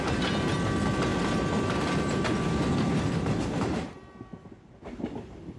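Passenger train passing close on a steel truss bridge: loud rumbling wheel clatter with a steady high ringing tone over it. About three and a half seconds in it drops sharply to a much fainter rattle.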